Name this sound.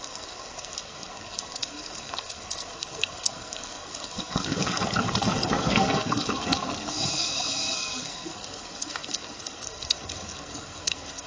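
scuba regulator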